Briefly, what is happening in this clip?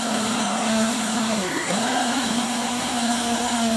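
FPV mini quadcopter's brushless motors and propellers whining, heard from the camera on board.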